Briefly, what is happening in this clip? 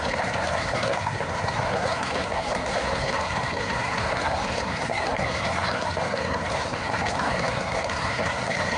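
Water of a shallow, rocky stream running over stones.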